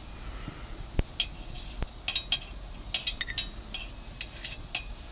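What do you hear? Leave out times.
Sharp metallic clinks and taps in quick clusters as a thin hooked rod knocks against an aluminium beer-can alcohol stove and a perforated stainless-steel holder.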